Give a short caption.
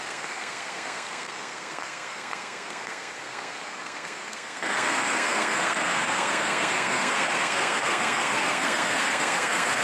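Rushing mountain creek tumbling over rocks.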